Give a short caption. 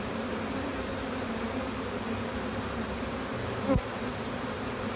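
A swarm of honeybees buzzing in a steady hum, disturbed while being moved into a hive box.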